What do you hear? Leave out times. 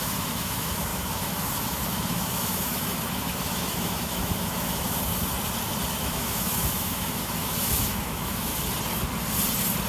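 7.25 inch gauge miniature train running past on its track, a steady low rumble throughout.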